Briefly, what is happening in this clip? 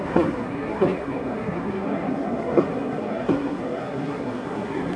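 London Underground 1983 Tube Stock train running: a steady rumble with sharp clicks from the wheels on the track, several times at uneven spacing.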